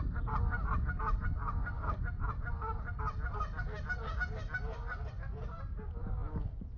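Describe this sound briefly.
Geese honking.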